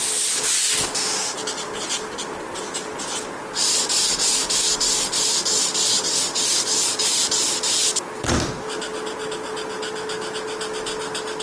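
Felt-tip marker scribbling on paper in quick back-and-forth strokes, with a single thump about eight and a half seconds in.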